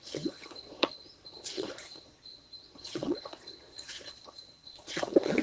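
Yara Shotgun 90 topwater popper being jerked across the river surface, making short faint bloops about once a second, each dropping in pitch, with louder splashing near the end.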